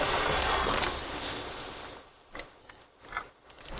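Hand work on small parts: rubbing and scraping with a sharp click about a second in, fading away, then two faint ticks in near quiet.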